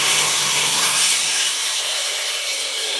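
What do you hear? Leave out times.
Handheld angle grinder grinding steel inside a car's front spring pocket, trimming along the weld, running steadily under load.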